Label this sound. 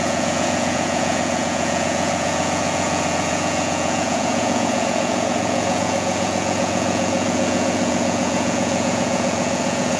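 diesel engine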